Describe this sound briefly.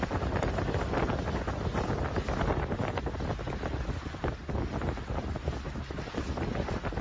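Wind buffeting the microphone on a moving boat: a loud, uneven rushing with crackling gusts.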